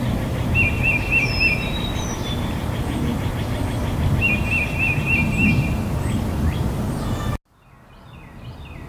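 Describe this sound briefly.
Birdsong over steady outdoor background noise.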